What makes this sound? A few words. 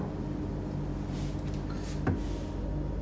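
test tube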